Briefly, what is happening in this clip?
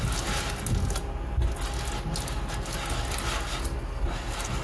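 A muller grinding Prussian blue pigment into linseed oil on a plate: a steady gritty rubbing in circles, with an occasional knock.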